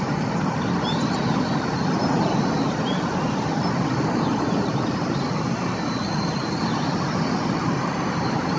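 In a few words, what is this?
crow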